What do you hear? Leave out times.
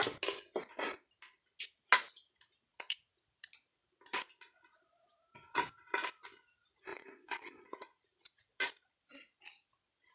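A spoon scraping and knocking inside a blackened rice pot as cooked rice is dug out.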